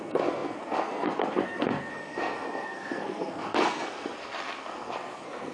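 Fireworks going off: a run of sharp crackling pops with a thin high whistle over them, then one loud bang about three and a half seconds in, followed by a few fainter pops.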